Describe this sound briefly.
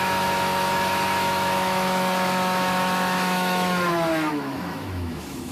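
Triumph TR4 four-cylinder engine, built for fast road use, running on an engine dyno.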